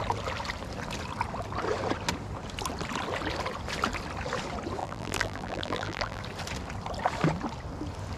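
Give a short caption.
Canoe paddle strokes in calm water: repeated splashes and trickling drips off the blade.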